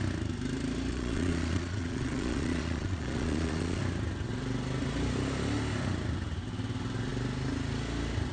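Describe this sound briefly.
Royal Enfield Himalayan's single-cylinder engine running after being jump-started from another bike's battery, revved on the throttle several times.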